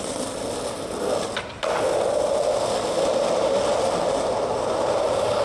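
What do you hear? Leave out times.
Skateboard on asphalt: a few sharp clacks of the board.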